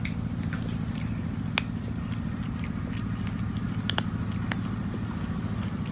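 Cat crunching dry kibble: irregular sharp crunches, the loudest about two seconds in and a quick cluster around four seconds in, over a steady low hum like a running motor.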